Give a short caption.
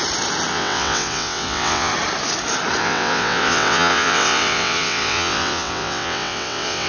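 Garden hose spray nozzle spraying water onto a tent's flysheet: a steady, loud hiss of spray hitting the fabric, simulating rain.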